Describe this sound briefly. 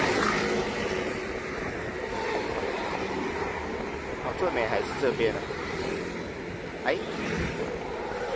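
Steady road traffic passing close by: motor scooters and cars, engine hum and tyre noise.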